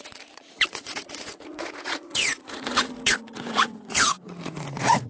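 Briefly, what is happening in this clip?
Plastic packaging crinkling and being torn open, and ribbed plastic pop tubes being stretched and bent. The result is a string of sharp clicks and pops between stretches of rustling.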